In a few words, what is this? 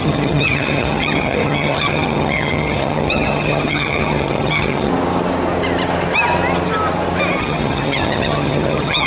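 waterbird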